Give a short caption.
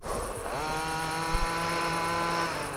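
Motorcycle engine revving.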